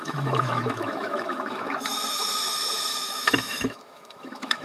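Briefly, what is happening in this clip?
Scuba diver breathing through a regulator underwater: repeated breaths, each a rush of hiss and bubbling exhaust, with quieter gaps between.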